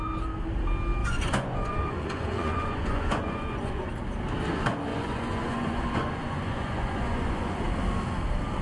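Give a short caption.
Heavy diesel earthmoving machinery running steadily.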